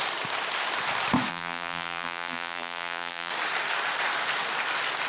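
Audience applauding steadily, with a single low thump about one and a half seconds in.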